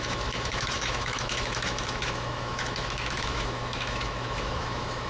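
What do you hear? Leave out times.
Typing on a computer keyboard.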